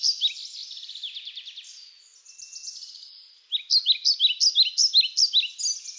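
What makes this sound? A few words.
bird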